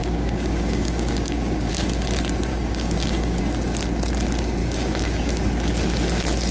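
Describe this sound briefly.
Clear plastic bag full of yarn skeins crinkling as it is handled and turned over.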